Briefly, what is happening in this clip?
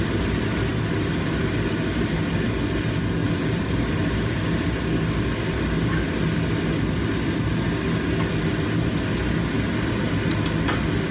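Steady low mechanical hum and rumble that does not change.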